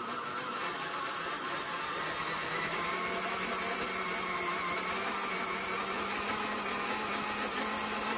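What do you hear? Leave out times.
Belt-driven stand mixer motor running with the beater in dough, overvolted.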